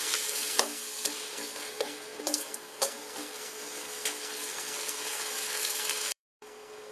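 Dried anchovies sizzling in hot groundnut oil in a steel pan, with a perforated steel skimmer scraping and clinking against the pan a few times as it stirs them. The sound drops out for a moment near the end.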